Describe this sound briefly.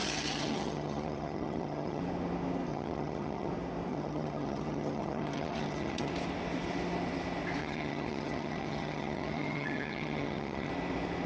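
Shinano Railway 115 series electric train standing at the platform, its onboard equipment humming steadily.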